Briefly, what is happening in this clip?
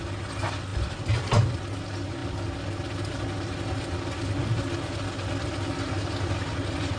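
Vegetables sizzling as they are stir-fried in a frying pan, with a spatula scraping through them. A few sharp taps of the spatula against the pan stand out.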